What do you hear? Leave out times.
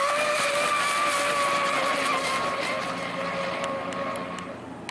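Twin brushless motors of a Pro Boat Zelos 36 RC catamaran on a 6S LiPo, whining at high speed, the pitch climbing steadily.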